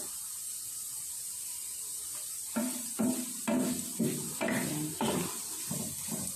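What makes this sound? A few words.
frying pan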